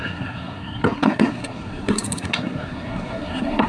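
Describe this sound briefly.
A wood chisel being struck again and again, chopping a slot into a wooden block: runs of sharp knocks with short pauses between them.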